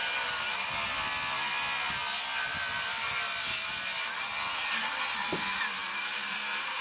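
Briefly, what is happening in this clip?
A handheld cordless power tool runs continuously, cutting along the edge of a wooden-shingled roof, its motor pitch wavering under load.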